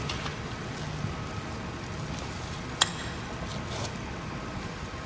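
Hands working the straps on a rolled fire-hose bundle: faint rustling, and one sharp click about two and a half seconds in, over a steady low rumble.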